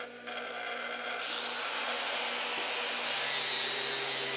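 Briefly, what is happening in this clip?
Bench grinder running with a steady hum while a square lathe tool bit is held against its fine-grit wheel.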